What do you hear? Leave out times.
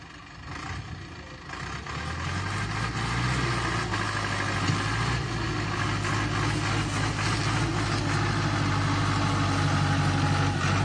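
HMT tractor's diesel engine running under load as it hauls a heavily loaded trolley.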